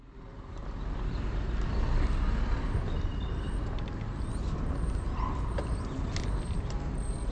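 Outdoor street ambience fading in from silence: a steady low rumble of road traffic, with small birds chirping repeatedly high above it.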